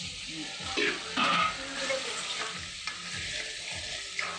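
Thick korma sauce sizzling in a karahi while a metal spatula stirs it, scraping through the pan. Two louder scrapes come about a second in.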